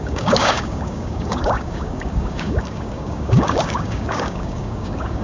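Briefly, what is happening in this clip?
Mud volcano vent erupting.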